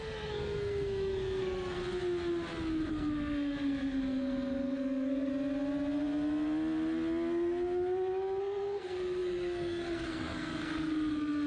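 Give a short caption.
Onboard sound of a 2007 Yamaha R6 race bike's inline-four engine at high revs, its pitch climbing under acceleration and falling as the rider eases off.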